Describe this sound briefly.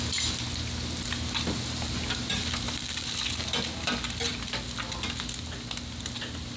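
Food sizzling as it fries, with frequent sharp crackles and clicks and a steady low hum underneath.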